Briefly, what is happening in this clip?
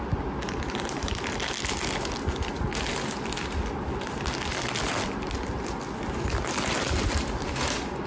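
Packaging crinkling and rustling as it is handled, in irregular bursts with a few sharper crackles.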